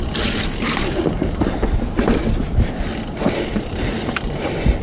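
Mountain bike rolling along a dirt trail: tyres on dirt with a steady low rumble, and the bike rattling with sharp clicks and knocks over bumps. A louder short rush of noise comes near the end.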